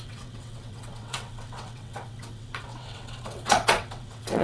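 Small parts being handled and fitted into a model locomotive's tender: scattered light clicks and taps, then two louder rustling scrapes near the end, over a steady low hum.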